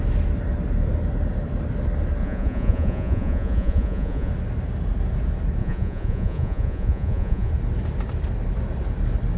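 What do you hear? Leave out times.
Cabin noise of a car driving at low speed: a low, steady rumble of engine and tyres on the road.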